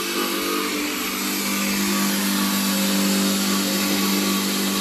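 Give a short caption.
A motor running steadily at constant speed, a level hum with a hiss over it.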